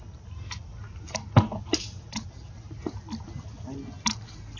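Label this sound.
baby monkey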